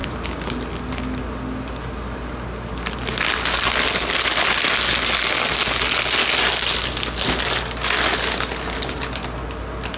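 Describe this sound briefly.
Crinkly plastic multipack wrappers of Nongshim Shin Ramyun and Ottogi Jin Ramen instant noodles crackling as hands handle and squeeze them. The sound comes in bursts.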